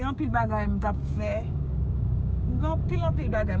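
Talking over the steady low rumble of a car, heard from inside the cabin as it drives.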